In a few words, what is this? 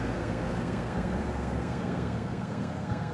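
engine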